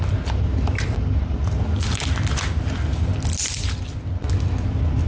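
Clear slime with flower pieces mixed in, squeezed and stretched between the hands and giving scattered sharp pops and clicks, with a longer crackle about three seconds in.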